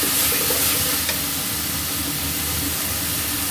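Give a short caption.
Ground spices and ginger-garlic paste sizzling in hot oil in a karahi, while a metal spatula stirs and scrapes the pan with occasional clinks.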